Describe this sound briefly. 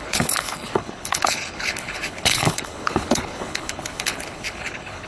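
Fingers breaking apart a wet, crumbly dig-kit block on a paper plate.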